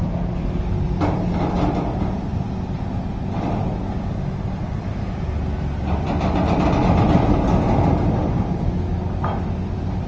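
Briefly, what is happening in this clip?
Heavy diesel engines of a truck crane and a container truck running steadily.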